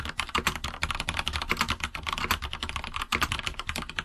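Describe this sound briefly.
Fast, continuous typing on a MonstarGear NINJA87 BT tenkeyless mechanical keyboard with an aluminium plate and lubed Gateron Yellow switches.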